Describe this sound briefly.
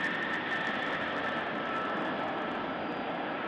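F-35B Lightning II's F135 jet engine running with a steady high whine over a loud rush of jet noise.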